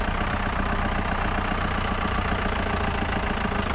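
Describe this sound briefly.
Four-wheel-drive jeep's engine running steadily in four-wheel drive high range as it drives along a rough dirt and stone track, with tyre and road noise close to the front wheel.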